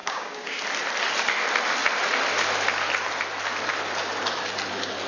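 A crowd of students clapping together in a gymnasium hall. The applause starts suddenly and runs on densely, easing a little near the end.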